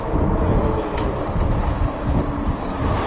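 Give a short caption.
Wind rushing over the microphone and tyres rolling on pavement while riding an e-bike, with a steady whine from the electric motor.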